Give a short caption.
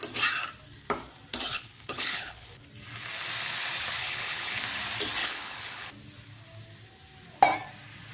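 A metal spatula scrapes and stirs semolina in a non-stick kadai, with short scrapes and a few sharp knocks against the pan.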